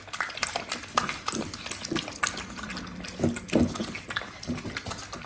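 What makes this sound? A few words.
puppy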